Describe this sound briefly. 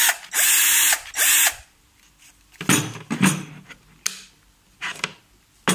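Metabo PowerMaxx BS Basic cordless drill-driver run in short trigger bursts.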